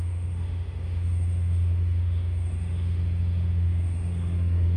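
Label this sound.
motor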